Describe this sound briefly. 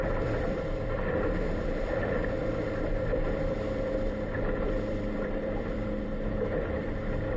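Inflatable motorboat's engine running at a steady speed: a constant hum made of several steady tones, over the noise of choppy water around the hull.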